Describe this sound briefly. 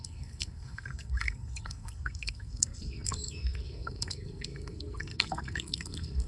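Hands washing and squeezing raw pig intestines in a bowl of water: irregular splashing, dripping and squelching.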